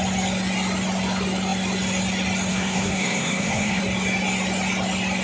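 Steady mechanical hum with one constant low tone over an even background noise, unchanging throughout.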